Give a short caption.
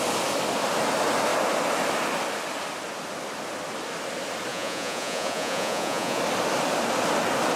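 Sea surf breaking and washing up a sand beach.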